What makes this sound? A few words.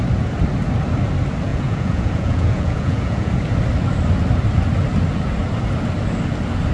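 wind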